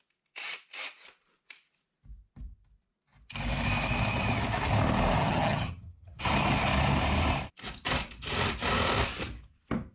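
Cordless drill boring into a wooden board: two long runs of a couple of seconds each, then a few short bursts. Light knocks from handling the tool and wood come before it.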